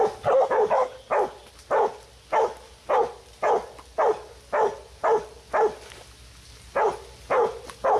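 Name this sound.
dog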